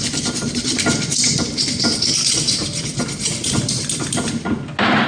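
A screwdriver tip scratching rapidly back and forth over the winding of a microwave oven transformer. It scrapes through the thin paper insulation to bare the wire for a scratch test, to tell copper from aluminum. A brief louder sound comes near the end.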